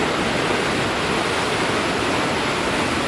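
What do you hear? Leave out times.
Whitewater rapids: a river rushing steadily and loudly over rocks.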